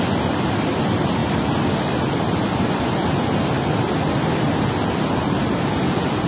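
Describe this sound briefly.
Steady rushing of water pouring out below a dam spillway.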